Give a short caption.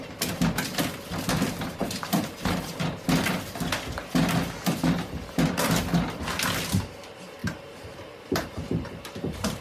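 Golden retriever puppy scrabbling at the rim of an acrylic bathtub: claws scraping and knocking on the tub, with short whimpers.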